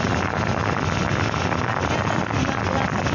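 Steady running noise of a moving road vehicle, with wind rushing over the microphone.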